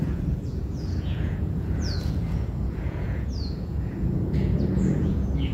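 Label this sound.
bird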